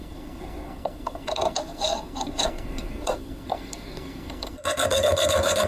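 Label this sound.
drill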